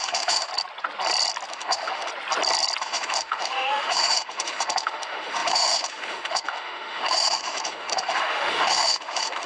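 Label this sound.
rowing oars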